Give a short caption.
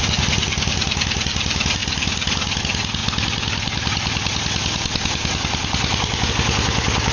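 Engine of a mobile coffee huller running steadily at a fast, even beat while it hulls dried coffee cherries.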